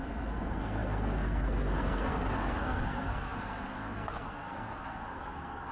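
A car passing on the street, its tyre and engine noise rising to a peak about two seconds in and then fading away. A single light click sounds about four seconds in.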